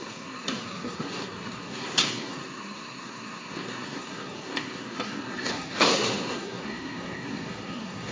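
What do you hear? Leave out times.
Automated side-loader garbage truck collecting a recycling cart: the hydraulic arm whines as it lifts and lowers, with repeated sharp clanks and bangs of the cart shaken against the hopper.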